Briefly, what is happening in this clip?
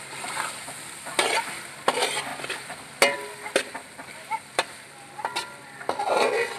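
Chicken pieces and spice masala sizzling in an aluminium pot while a slotted metal spatula stirs and scrapes, with repeated irregular knocks of the spatula against the pot. The sound is the frying (bhuna) stage of the masala before water goes in.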